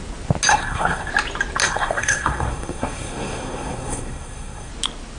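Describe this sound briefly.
A watercolour brush rinsed in a glass water jar: a cluster of light clinks and small splashes against the glass.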